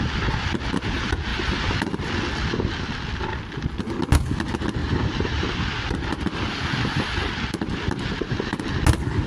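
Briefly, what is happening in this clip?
Fireworks display.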